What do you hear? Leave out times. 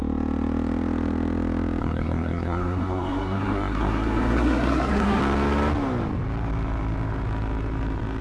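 Suzuki DR-Z400SM's single-cylinder four-stroke engine pulling on the road.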